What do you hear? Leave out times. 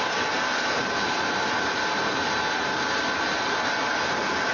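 Automatic croissant dough sheeting line running: the rollers and conveyors give a steady mechanical noise with a faint constant whine.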